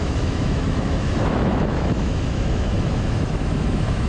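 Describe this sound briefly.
Honda Twister 250F single-cylinder motorcycle engine running under way, its note shifting a few times with changes of speed, with wind noise on the helmet microphone.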